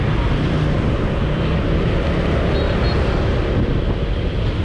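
Steady wind rumble on the microphone and road noise from a moving motorbike.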